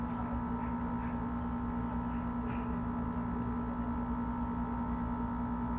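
Steady electrical hum with a low tone and several fainter higher tones, unchanging throughout.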